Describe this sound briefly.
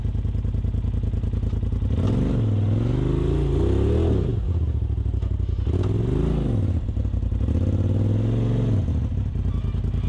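Polaris RZR side-by-side engine revving in repeated short bursts between steady running as the machine crawls up a steep rock ledge.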